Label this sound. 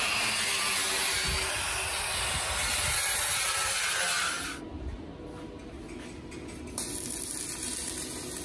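arc welder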